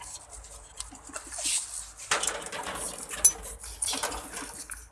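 A metal spoon held in the teeth knocking against a man's head once, a sharp clink about three and a half seconds in, among softer scuffling noise.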